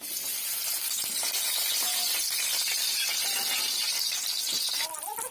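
Chopped onions tipped into hot oil in a steel kadai, sizzling loudly as soon as they land and stopping abruptly about four and a half seconds in.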